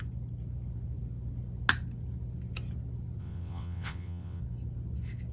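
Sharp little metallic clicks of pliers working at the edge of a cassette-deck capstan motor's metal housing, trying to pry its front cover off. One click about one and a half seconds in is the loudest, with a few lighter ticks after it, all over a steady low hum.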